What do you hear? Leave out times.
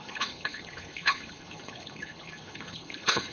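Tap water pouring onto the aluminium lid of a pressure cooker standing in a water-filled stainless steel sink, splashing steadily, with a few sharp knocks.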